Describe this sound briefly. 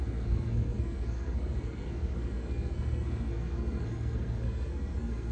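Stationary Queensland Rail New Generation Rollingstock electric train standing at the platform, its onboard equipment giving a steady low hum.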